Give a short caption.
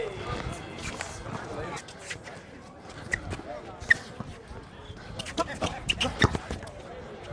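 A basketball being dribbled on an outdoor court during a one-on-one game.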